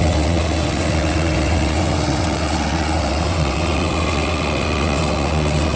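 Belarus tractor's diesel engine running steadily under load as it pulls a trolley heavily loaded with sugarcane.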